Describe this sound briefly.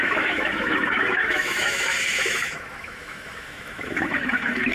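Scuba diver breathing through a regulator underwater.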